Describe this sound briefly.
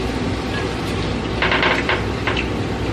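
Spatula clicking and scraping against a pan of peppers and onions as they are stirred.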